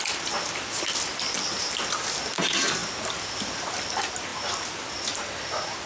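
Eating by hand from steel plates: a few sharp clicks and clinks of fingers and a small steel bowl against the plates, with a louder scrape of metal on metal about two and a half seconds in.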